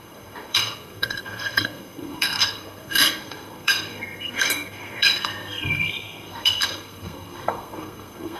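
Thin fluted aluminium foil tart tins set down one by one on a granite countertop, giving a string of sharp, light metallic clicks and clinks at an uneven pace.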